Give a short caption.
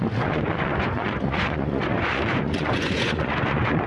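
Wind buffeting the microphone of a moving motorbike in steady gusts, with the bike's engine and tyre noise running underneath.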